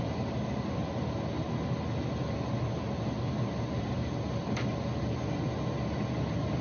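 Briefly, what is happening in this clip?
Steady drone of a coach's engine and tyres at highway cruising speed, heard from inside the cabin.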